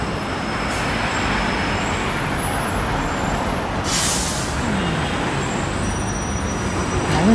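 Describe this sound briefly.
Steady roar of busy road traffic as a double-decker bus pulls up to the stop.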